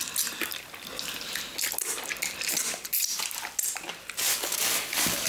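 Wet lip smacks and sucking clicks as fingers are licked clean of okra stew, a quick irregular run of sharp smacks. Near the end a paper tissue rustles as hands are wiped.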